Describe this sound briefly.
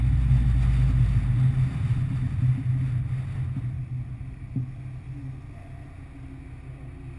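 1984 Mini Mayfair's A-series four-cylinder engine running on the move, with road noise.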